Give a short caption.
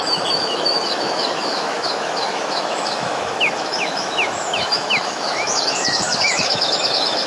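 Many small birds chirping and trilling in quick, scattered bursts throughout, over a steady outdoor background noise.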